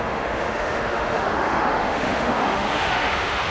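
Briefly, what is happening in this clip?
Airbus A318 jet engines at takeoff thrust, heard from a distance as a steady roar.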